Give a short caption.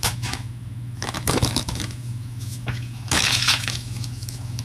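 Hard plastic Blu-ray case and its discs being handled: scattered clicks, taps and light rustles as the case is moved, turned over and set down.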